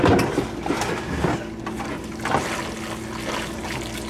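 Wooden spoon stirring and tossing buttery, creamy fettuccine in a stainless steel pot: irregular wet squelching with a few sharp scrapes and taps, over a faint steady hum.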